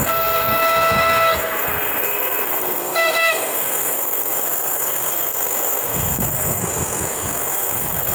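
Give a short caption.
Distant diesel multiple unit sounding its horn as it departs.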